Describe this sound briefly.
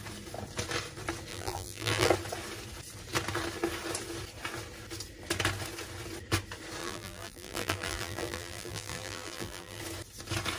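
Soft gym chalk blocks (magnesium carbonate) squeezed and broken apart by hand, a dense irregular run of crisp crunches and crackles as the blocks crumble into powder.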